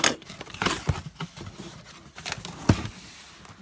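Cardboard shipping box being opened by hand: the flaps scrape and crinkle as they are pulled apart, with a sharp thump just before three seconds in.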